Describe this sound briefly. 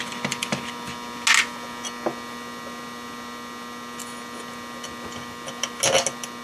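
Scattered sharp clicks and short rattles of small metal screws, nuts and a metal heat-sink plate being handled while transistors are fitted to the heat sink, over a steady electrical hum.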